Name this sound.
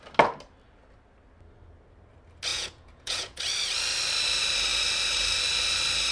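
power drill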